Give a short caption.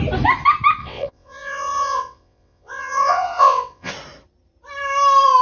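Domestic cat meowing.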